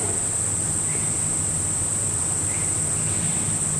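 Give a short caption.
A steady high-pitched whine with a few faint small clicks and scrapes as a steel piston ring is worked by hand into the groove of a model steam-engine piston.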